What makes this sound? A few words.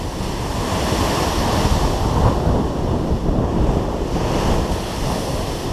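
ship bow wave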